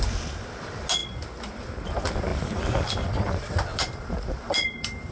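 Sharp knocks and metallic clinks at irregular intervals, about six in all, some ringing briefly, the loudest near the end, over the steady low rumble of the boat's engine and wind.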